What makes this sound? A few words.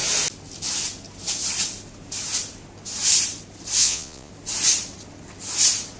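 broom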